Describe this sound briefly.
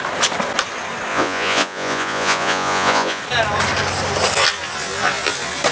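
Skateboard wheels rolling on concrete, with repeated sharp clacks of boards popping and landing.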